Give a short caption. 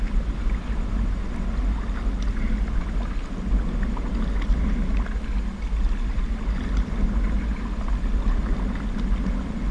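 Water sloshing and splashing around a kayak under way, with a heavy wind rumble on the microphone.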